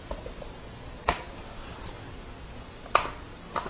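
A handful of separate, irregularly spaced clicks from a computer mouse and keyboard, faint, with the sharpest about a second in and about three seconds in.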